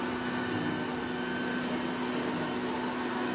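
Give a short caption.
CNC router's air-cooled spindle cutting a wood-based board, a steady whine over the even rush of the dust extraction.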